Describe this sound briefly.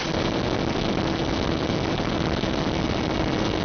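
RC airplane's motor and propeller running steadily in flight, heard from on board.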